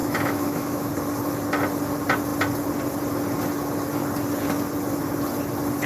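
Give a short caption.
Steady machine hum at one pitch over a constant background hiss, with a few faint short clicks scattered through.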